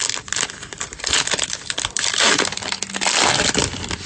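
The foil wrapper of a Topps baseball card pack crinkling and tearing as it is pulled open by hand, with louder crackles about a second in, midway and near the end.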